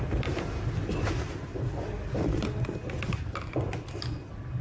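Scattered small clicks, knocks and rustling from a handheld phone being moved and handled, with a faint murmur of voices in the background about two seconds in.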